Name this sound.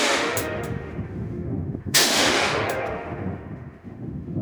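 rifle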